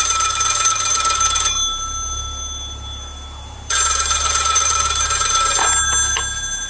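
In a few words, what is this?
telephone bell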